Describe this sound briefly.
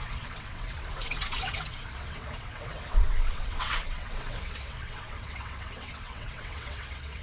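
Laundry tub draining through its freshly snaked drain after the stopper is pulled.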